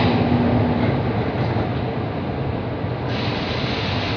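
Steady hum inside a Kawasaki–CRRC CT251 metro train standing at a station, with a short steady tone in the first second and a brief hiss about three seconds in.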